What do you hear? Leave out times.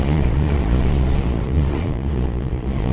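An R46 subway train running along the track, heard from aboard: a loud, steady low rumble of wheels and motors.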